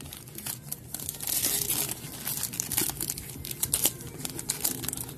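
Foil wrapper of a Topps Chrome baseball card pack crinkling and tearing as it is pulled open by hand, an irregular run of crackles.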